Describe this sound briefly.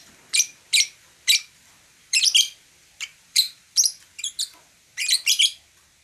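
Fischer's lovebirds calling with shrill, high chirps in short bursts.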